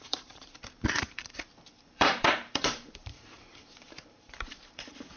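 Hands opening a pack of trading cards and handling the cards: scattered sharp clicks and short crinkling rustles of the pack wrapper and card stack, loudest in a cluster about two to three seconds in.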